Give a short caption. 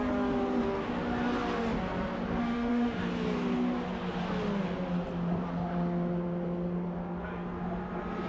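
Racing pickup trucks' engines at full speed on the circuit, several passing one after another, their engine notes climbing, holding and dropping in steps through gear changes.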